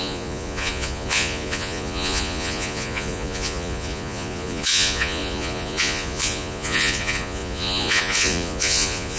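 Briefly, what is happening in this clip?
Irregular small sharp clicks and light scraping from a screwdriver tightening the brass screw terminals of a plastic switch-socket, and from the copper wire and plastic board being handled, over a low steady hum.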